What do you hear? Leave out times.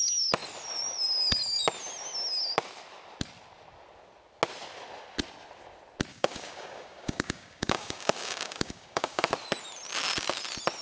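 Aerial firework shells bursting in a long string of sharp bangs.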